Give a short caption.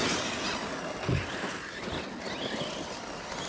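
Electric RC cars running flat out: the brushless motor whine rises and falls in pitch over a rushing noise of tyres on dirt.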